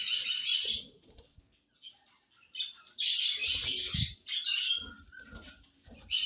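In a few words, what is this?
parakeet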